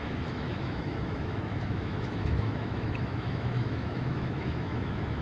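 Steady low rumble and hiss of outdoor background noise, like engines running nearby, with no distinct events.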